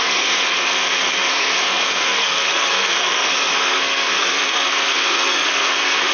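Black & Decker countertop blender running steadily, with a constant motor hum under its whir, as it purées hot cooked saag greens and cream into a green paste.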